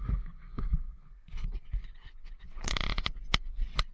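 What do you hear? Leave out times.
Dirt bike rolling slowly over a rough dirt track, heard from a bike-mounted camera: a low rumble with irregular knocks and bumps.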